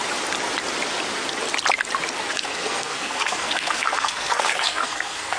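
Water sloshing in a shallow tank, with small irregular splashes and trickles.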